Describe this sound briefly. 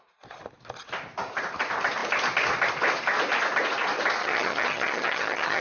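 Audience applauding.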